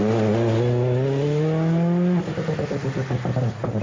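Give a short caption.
Rally car's engine at full throttle, revving up through the gears with a drop in pitch at each upshift.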